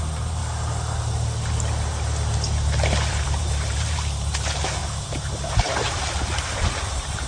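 A steady low hum runs under a hooked black drum thrashing at the surface, with a few short splashes, the loudest about six seconds in.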